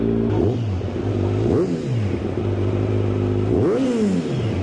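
Motorcycle engine running at idle and blipped on the throttle about three times. Each rev rises and falls back, and the biggest comes near the end.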